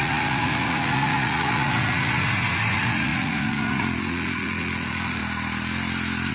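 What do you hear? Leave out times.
The 63 cc four-stroke air-cooled petrol engine of a mini power tiller running steadily under load as its tines churn the soil around a tree base.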